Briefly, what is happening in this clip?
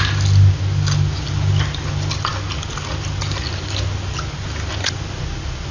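Close-miked chewing of seafood.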